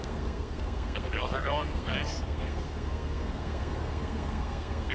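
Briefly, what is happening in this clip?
Steady low drone of a Cessna 172SP's four-cylinder engine heard in the cockpit, throttled back on final approach.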